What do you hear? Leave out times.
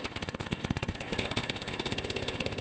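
VST Shakti power tiller's single-cylinder diesel engine running steadily under load in a muddy paddy, a fast even beat of exhaust pulses.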